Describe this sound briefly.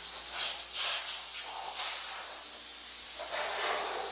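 Compressed-air blow gun blasting air over a primed steel truck bed to clear dust before priming.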